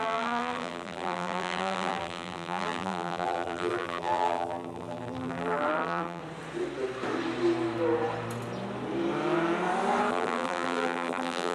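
Mitsubishi Mirage CJ4A gymkhana car's four-cylinder engine revving hard up and down as it is driven around the course, heard at a distance from trackside. The pitch climbs steeply about four to six seconds in, drops, then climbs again near the end.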